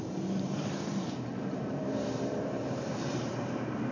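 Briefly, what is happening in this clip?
Car on the move, with steady road and engine noise that swells louder a few times.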